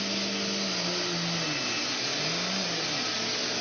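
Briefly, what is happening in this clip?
Vacuum cleaner running on carpet, a steady motor hum with a loud airy hiss.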